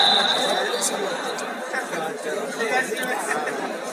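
Several people talking at once, an overlapping chatter of voices in a large sports hall.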